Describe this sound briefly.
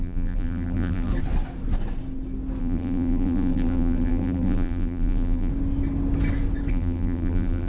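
Alexander Dennis Enviro 200 single-deck bus heard from inside the passenger cabin while under way.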